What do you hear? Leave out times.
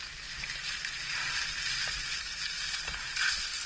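Electric mountain bike riding over a loose, stony trail: tyres crunching and crackling on gravel.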